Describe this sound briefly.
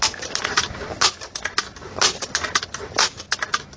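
Daisy 880 multi-pump air rifle being pumped.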